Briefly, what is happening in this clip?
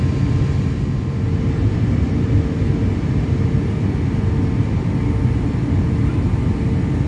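Cabin noise inside an Airbus A350-900 taxiing after landing: the steady low rumble of its Rolls-Royce Trent XWB engines at idle thrust and the roll over the taxiway, with a steady hum running through it.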